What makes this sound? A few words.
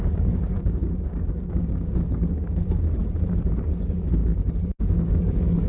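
wind noise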